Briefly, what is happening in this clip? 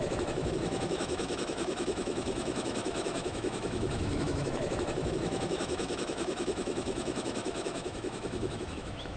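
Rural outdoor ambience.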